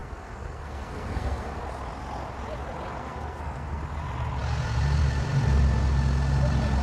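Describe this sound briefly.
Pickup truck engine running at low speed as the truck is eased into place.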